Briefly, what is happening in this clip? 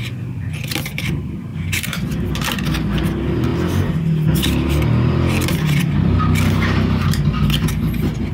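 Glossy photo cards being handled, flicked apart and pressed onto a wall: irregular light clicks and taps, over a faint low hum.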